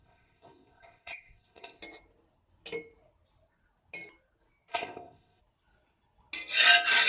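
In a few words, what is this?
metal scraping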